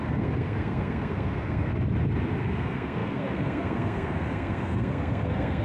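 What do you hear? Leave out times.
Saraswati River torrent rushing steadily as it pours through a narrow rock gorge as a waterfall.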